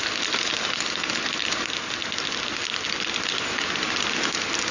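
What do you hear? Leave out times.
Ham and a freshly cracked egg frying in a small folding frying pan over a wood fire.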